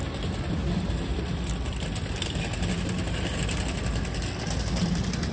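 Steady low rumble of distant city traffic, with faint crackling of dry leaves being handled close by.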